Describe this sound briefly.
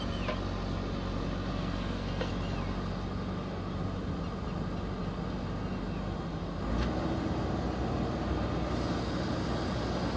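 JCB 3DX backhoe loader's diesel engine running under working load as the backhoe digs.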